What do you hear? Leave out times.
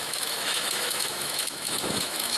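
Recumbent bicycle rolling along a paved trail scattered with leaves: a steady rush of tyre noise and rustling, with frequent small crackles and clicks.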